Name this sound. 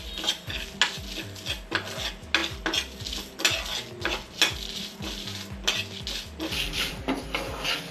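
spoon in pan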